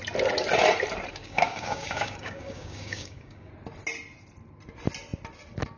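Soaked rice tipped from a metal bowl into a pot of hot water, the bowl scraping and clinking against the pot's rim as a hand scrapes the grains out. It is busiest in the first three seconds, then a few scattered clinks.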